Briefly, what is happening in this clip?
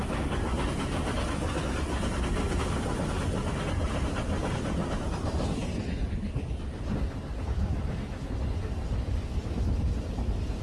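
Nilgiri Mountain Railway steam train heard from aboard a coach: wheels clattering on the track under a steady steam hiss from the locomotive.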